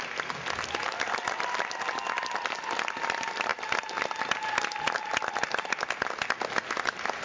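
Arena audience applauding: many hands clapping in a dense, steady patter.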